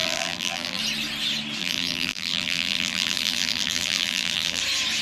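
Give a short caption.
A roomful of exhibition budgerigars chattering and chirping continuously, over a steady low hum.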